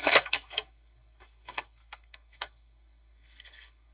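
Clear plastic packaging crinkling and crackling as it is handled, loudest in the first second, then a few scattered clicks and a soft rustle near the end.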